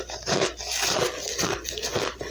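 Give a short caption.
Refrozen crushed ice being bitten and chewed close to the mouth.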